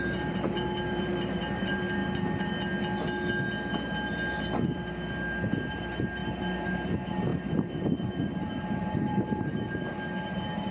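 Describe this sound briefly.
Passenger cars of a heritage train rolling slowly past a station platform, the running gear giving off a steady high-pitched squeal of several tones over a low rumble.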